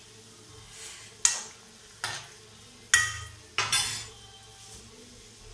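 A metal slotted spoon clinks sharply against metal cookware about four times, over the faint steady sizzle of gulab jamun deep-frying in oil.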